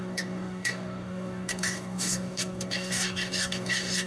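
Metal spoon stirring sugar and butter in a stainless steel saucepan, with scattered scrapes and clinks against the pan. A steady low hum runs underneath.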